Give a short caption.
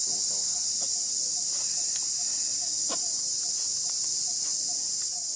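Steady high-pitched hiss of an insect chorus in woodland, unchanging throughout, with faint short chirps and a few soft clicks on top.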